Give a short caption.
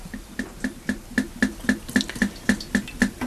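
Mineral oil glugging out of a large metal oil tin as it is poured into a metal jug.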